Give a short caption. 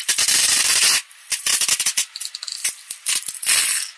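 Plastic squeeze bottle of liquid crushed under a car tyre, its contents squirting out of the nozzle in noisy, spluttering spurts.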